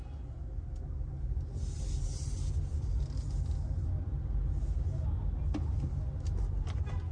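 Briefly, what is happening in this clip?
Steady low rumble of a vehicle on the move.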